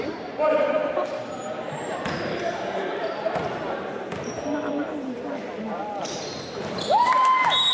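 A basketball bouncing a few times on a hardwood gym floor as a player dribbles at the free-throw line, with voices echoing in the hall. Near the end a loud held call rings out.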